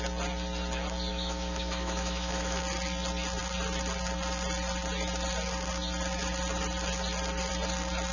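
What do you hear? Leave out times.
Steady electrical mains hum and buzz with a layer of hiss, holding unchanged throughout.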